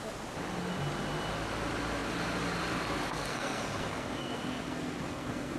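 A vehicle engine running steadily, coming in about half a second in, with people's voices in the background.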